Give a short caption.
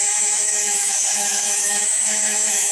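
Dremel rotary tool running at a steady high-speed whine, its bit turning inside a lampwork bead's hole to clear out bead release.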